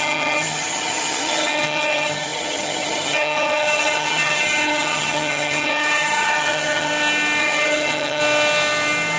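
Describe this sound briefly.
CNC router spindle whining at a steady pitch as its bit carves a groove into a wooden panel.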